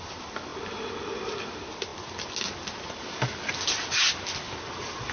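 Paper and card handled by hand on a craft mat: a few faint light clicks and taps, and one short paper rustle about three and a half seconds in.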